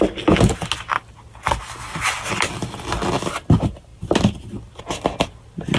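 Paper being handled: rustling and crinkling of paper scraps in a run of short, irregular crackles, the loudest near the start.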